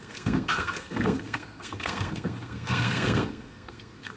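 Footsteps and camera handling noise from walking around the truck: a run of irregular thuds and rustles that dies down about three and a half seconds in.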